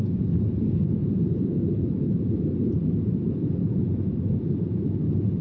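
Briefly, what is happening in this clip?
Steady low rumble of a Boeing 737-800 heard from inside the passenger cabin, the engines and airflow droning evenly without change.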